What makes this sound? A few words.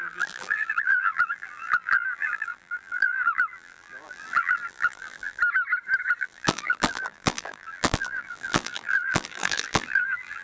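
geese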